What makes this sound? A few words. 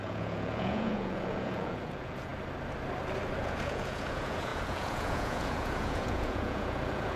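backhoe loader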